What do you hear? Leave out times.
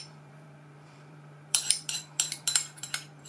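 A metal spoon clinking and scraping against a small glass bowl in quick runs of light clicks, over a low steady hum.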